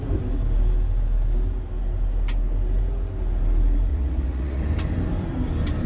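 Caterpillar 120K motor grader's diesel engine running, heard from inside the cab as a heavy, steady low rumble. A sharp click sounds about two seconds in.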